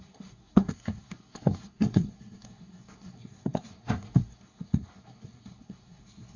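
Wooden rolling pin rolling and knocking on a work surface as pizza dough is rolled out: a run of irregular sharp knocks, several close together at times.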